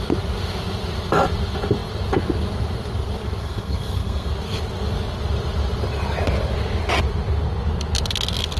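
Honeybees buzzing steadily around an opened hive, with a few sharp knocks, the loudest about one and a half seconds in, and a brief hiss about eight seconds in.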